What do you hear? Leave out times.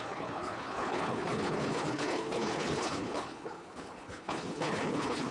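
JR East E001 series TRAIN SUITE Shiki-shima cars rolling past close by, a loud running rumble with the wheels clacking irregularly over rail joints.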